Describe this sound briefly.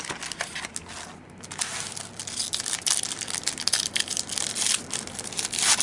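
The wrapper of a trading-card pack being crinkled and torn open by hand.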